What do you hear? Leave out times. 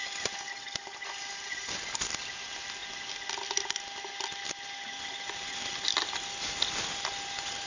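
Thin crepes frying in two pans, a steady sizzle with scattered clicks and taps of utensils against the pans, over a steady thin whine.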